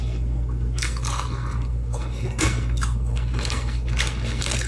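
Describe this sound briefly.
A man chewing and biting into fried chicken wings close to the microphone: irregular wet mouth sounds and small crunches.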